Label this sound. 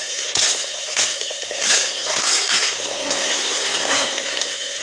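chainsaw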